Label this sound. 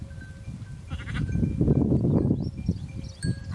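sheep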